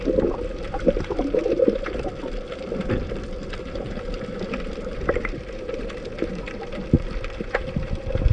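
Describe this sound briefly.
Muffled underwater noise from a camera held underwater by a swimming spearfisher.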